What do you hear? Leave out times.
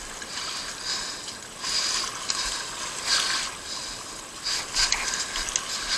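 Shallow water splashing and lapping at the shoreline in irregular surges.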